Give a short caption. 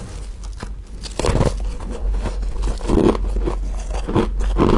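Repeated crunching bites and chewing of fluffy humidifier frost scraped from a freezer.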